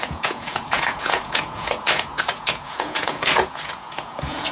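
Tarot cards being shuffled by hand: a quick, irregular run of crisp card clicks and flicks that stops about three and a half seconds in.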